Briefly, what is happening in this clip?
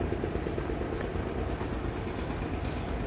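A steady low rumble with faint, irregular footsteps on a dry dirt forest path.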